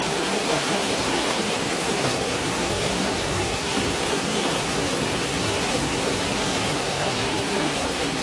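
Waterfall pouring down a rock face into a plunge pool: a steady, unbroken rush of falling water.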